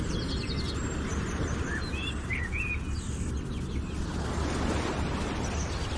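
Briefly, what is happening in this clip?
Outdoor nature ambience.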